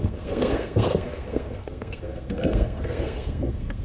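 Wind buffeting the microphone on an open boat deck, with a few light knocks and handling sounds as a live-well hatch lid is lifted open.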